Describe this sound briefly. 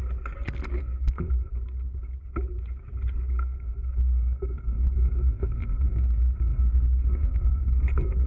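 Mountain bike riding along a dirt singletrack: a steady low rumble of wind and vibration on the action camera, with frequent clicks and rattles from the bike over bumps.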